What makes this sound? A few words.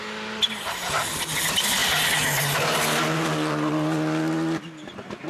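rally car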